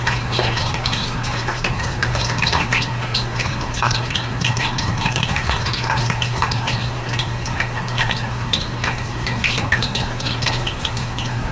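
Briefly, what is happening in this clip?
Frozen, par-boiled potato sticks deep-frying in hot oil in a stainless steel saucepan: a steady sizzle of dense crackling as the bubbling oil cooks them.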